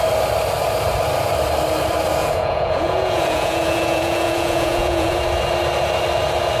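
Steady electric whirring of a Huina RC excavator's motors as the boom and bucket dig into sand, with a steadier motor tone coming in about two and a half seconds in and holding for a few seconds.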